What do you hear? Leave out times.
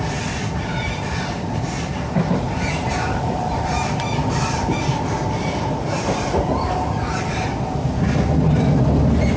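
Siemens C651 metro train heard from inside the car while running at speed: a steady rumble of wheels on rail with a faint motor whine.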